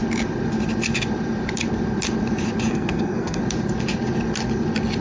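Light, irregular clicks and scrapes of hard plastic as a 3D-printed ABS-like resin battery shell is pressed back together around a drone battery by hand, over a faint steady hum.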